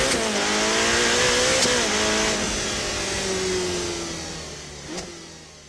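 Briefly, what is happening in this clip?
Racing car engine accelerating hard through the gears.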